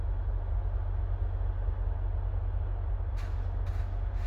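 VIA Rail diesel locomotive running with a steady, heavy low rumble. Near the end there are three short bursts of air hiss from its air brakes.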